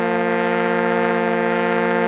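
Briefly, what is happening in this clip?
A foghorn blowing one long, unbroken blast that holds the same pitch and loudness throughout.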